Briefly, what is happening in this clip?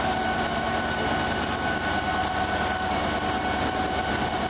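Class 66 diesel locomotive working hard as it pulls a train of empty coal hopper wagons away.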